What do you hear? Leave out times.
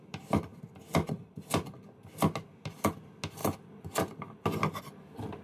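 Steel cleaver chopping pumpkin into cubes on a wooden cutting board.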